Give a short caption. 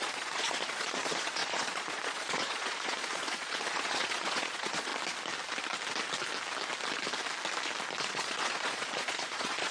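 Pork belly and kimchi sizzling on a hot griddle pan.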